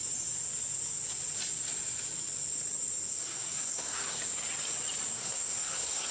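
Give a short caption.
Steady high-pitched insect drone.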